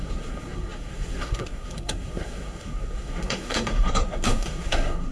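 Knocks and clicks of doors and latches being worked inside a railway passenger car, with several in quick succession about three to four seconds in, over a steady low electrical hum.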